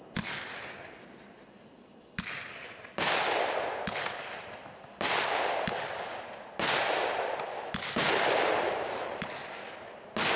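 Aerial firework shells fired one after another: about seven sharp short bangs, and five louder bursts of rushing noise that each fade away over a second or two.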